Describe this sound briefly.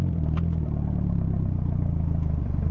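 Nissan 350Z's 3.5-litre V6 driving hard, heard from a camera on the car's flank: the engine pitch climbs and falls as it revs through the gears, with stretches held at steady high revs. The sound changes abruptly several times where clips are cut together.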